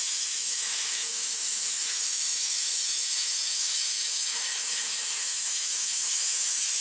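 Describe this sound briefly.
Hand-held plasma cutter cutting 14-gauge sheet steel: a loud, steady hiss of the arc and air jet with a faint steady hum underneath.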